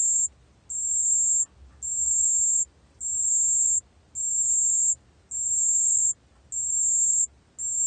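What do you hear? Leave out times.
담색방울벌레, a small Korean bell cricket, singing at 28 °C.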